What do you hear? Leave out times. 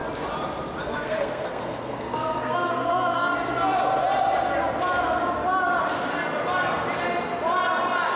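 Several people shouting and calling out over one another in an echoing sports hall, with a few sharp claps or knocks among the voices.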